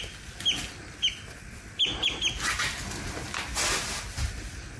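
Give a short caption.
Baby chick peeping.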